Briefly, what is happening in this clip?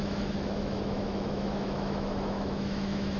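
Suzuki sport motorcycle inline-four engine running at steady highway cruising speed, heard from on the bike with wind rushing over the microphone.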